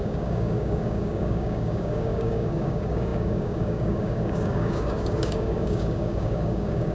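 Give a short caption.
Steady low background hum, with intermittent crinkling and rustling as a shrink-wrapped cardboard CD package is unwrapped and opened and the disc taken out.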